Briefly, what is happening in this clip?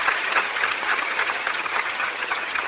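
Audience applauding.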